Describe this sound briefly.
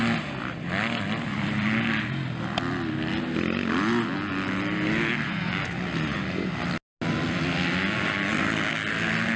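Motocross bike engines running hard, revving up and falling back again and again as the bikes accelerate out of corners and through ruts.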